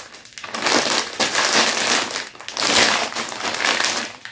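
Clear plastic saree packet crinkling in the hands as it is handled and turned, in irregular rustles.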